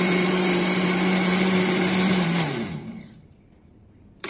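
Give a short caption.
Electric blender grinding boiled bathua greens.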